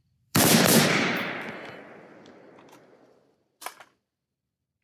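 AR-style carbine gunfire: a quick burst of overlapping shots about half a second in, echoing and dying away over about three seconds. Near the end come two more shots a split second apart.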